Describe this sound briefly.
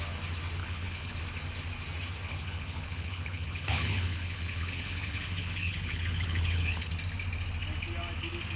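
A large old car's engine idling with a steady low rumble.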